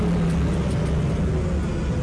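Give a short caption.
Diesel engine of a loaded truck heard from inside the cab, running loud and steady as the truck rolls forward.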